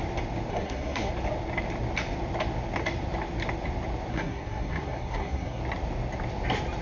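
Light clicks and taps of hand tools on metal parts, scattered and irregular, the sharpest about three-quarters of the way through, over a steady low hum.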